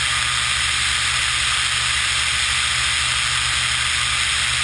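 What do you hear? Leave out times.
Steady drone of a Beechcraft BE33 Debonair's piston engine and propeller under a loud, even rush of wind over the wing-mounted camera, in low-level flight at about 170 mph.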